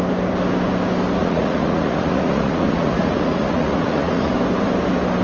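Steady fan drone with a constant low hum and an even rush of air noise.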